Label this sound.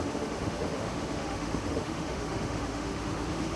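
boat engine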